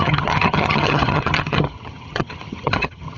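Pool water splashing and spattering close to the camera, a dense hiss full of sharp crackling taps. It eases off about one and a half seconds in, then picks up again near the end.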